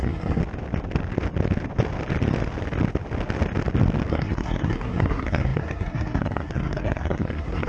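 Wind buffeting the microphone of a rider on a moving Zero SR/F electric motorcycle: a dense, irregular low rumble with choppy gusts.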